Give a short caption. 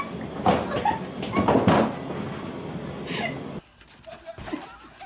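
Young women laughing and squealing inside a train carriage over the steady rumble of the moving train.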